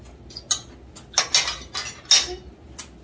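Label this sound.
cutlery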